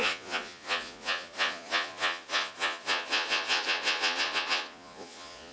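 Kitchen knife slicing a carrot into rounds on a plastic cutting board: a run of sharp knocks of the blade on the board, speeding up from about three to about five a second and stopping about five seconds in.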